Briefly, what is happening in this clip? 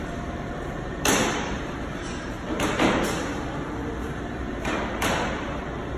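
EJ200 heavy industrial tug under test, a steady low hum with a series of sharp thumps and clanks.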